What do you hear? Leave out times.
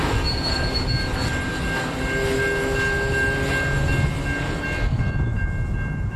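Freight train of grain hopper wagons rolling past: a steady rumble of wheels on the rails, with a sustained high-pitched wheel squeal and fainter squealing tones that come and go.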